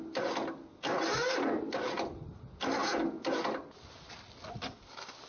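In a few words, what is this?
tractor starter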